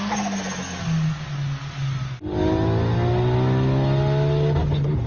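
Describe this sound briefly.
A run of short clips of cars with modified loud exhausts, the audio cutting abruptly from one clip to the next. In several of them the engine pitch climbs, holds and drops as it is revved.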